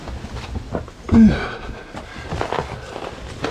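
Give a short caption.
Scuffs, scrapes and clicks of a person scrambling over a breakdown pile of lava rock.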